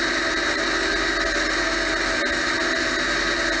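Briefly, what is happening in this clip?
Cordless drill running at length, boring through the thick steel of a truck's cab roof with a dull bit, so the hole goes slowly.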